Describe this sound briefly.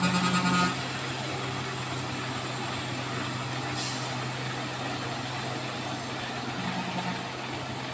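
Heavily loaded Mitsubishi Fuso truck's diesel engine pulling hard up a steep grade with a steady low drone.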